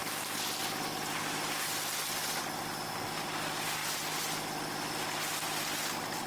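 Water rushing past a sailboat's hull and wind on the microphone, swelling every second or two, over a steady low hum.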